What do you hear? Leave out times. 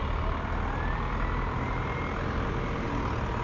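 City street traffic: a steady rumble of vehicle engines and tyres.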